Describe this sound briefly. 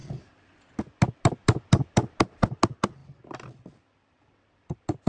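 Claw hammer driving nails into wooden boards.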